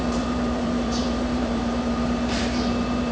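Steady room hum with a constant low tone, from machine noise such as a projector fan or air conditioning, with a few faint soft rustles.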